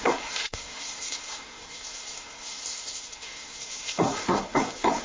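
Fist knocking on a door: a couple of knocks at the start, then a stretch with only faint room tone, then a quick run of about six knocks, some four a second, near the end.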